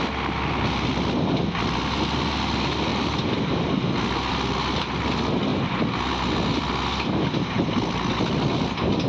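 Ursus C-360 tractor's four-cylinder diesel engine running loud and steady under load as it pulls on a tow chain in soft, ploughed soil.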